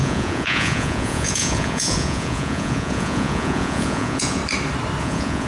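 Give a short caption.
Metal hand tools clinking and knocking against a scooter's front brake master cylinder as it is taken apart.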